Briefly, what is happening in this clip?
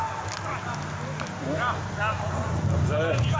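Footballers' voices calling out across an outdoor pitch.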